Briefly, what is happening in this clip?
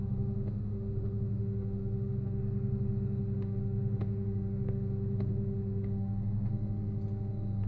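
A low, steady ambient drone, several held tones sounding together with a slight pulsing in the lowest, with faint scattered ticks over it.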